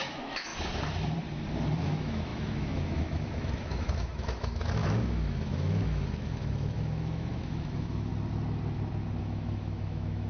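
1966 Corvette's 427 cubic-inch big-block V8 on a cold start: a brief crank, then it catches under a second in. It revs up and down twice about four to five seconds in, then settles into a steady idle.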